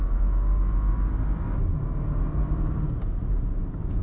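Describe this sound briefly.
Porsche Macan 2.0's turbocharged four-cylinder engine pulling on the move, heard from inside the cabin. Its note rises and falls repeatedly over a steady rumble of road and tyres.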